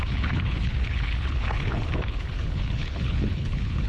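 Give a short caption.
Strong wind buffeting the microphone in a continuous low rumble, with crackling from bicycle tyres rolling over a dirt and gravel track.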